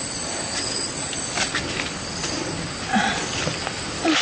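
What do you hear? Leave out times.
Leaves rustling and twigs crackling as someone pushes through undergrowth and climbs a jackfruit tree.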